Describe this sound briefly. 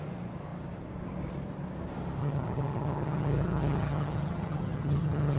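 Road traffic.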